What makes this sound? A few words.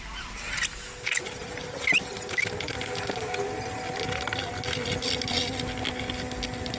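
pencil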